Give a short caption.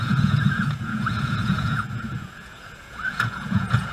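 RC rock crawler's brushless electric motor whining, its pitch wavering up and down with the throttle, over a low rumble that comes and goes as the truck crawls.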